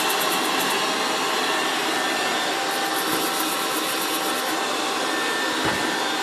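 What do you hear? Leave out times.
Tesvor S6 robot vacuum cleaner running as it drives over tile floor: a steady whir of its suction fan and brushes with a faint steady whine.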